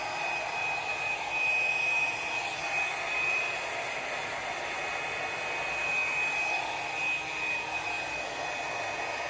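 Handheld hair dryer running steadily, a constant rush of air with a thin high whine, blowing out wet acrylic pour paint on a canvas.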